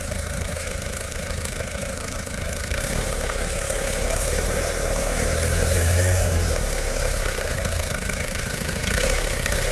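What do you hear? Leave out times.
Engine of an old open Jeep-style 4x4 running at low revs as it crawls off-road, rising and falling in level.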